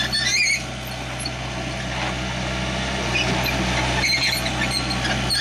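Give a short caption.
Diesel engine of a Hyundai R555-7 mini excavator running steadily. High squealing comes and goes over it.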